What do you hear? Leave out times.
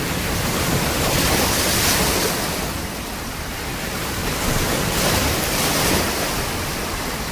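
Sea waves washing in.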